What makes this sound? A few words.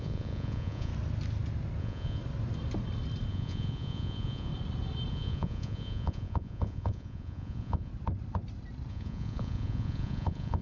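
cleaver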